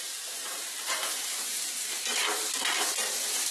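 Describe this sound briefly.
Cut vegetables sizzling in a metal vegetable wok on a grill, a steady hiss. Metal tongs scrape and click against the wok several times as the vegetables are turned.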